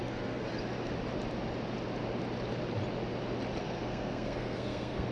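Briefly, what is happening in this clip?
Steady rushing roar of turbulent water below a hydroelectric dam.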